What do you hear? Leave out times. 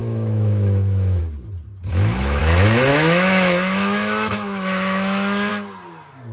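Ford Fusion's engine revved hard during a reverse burnout, climbing and falling back several times.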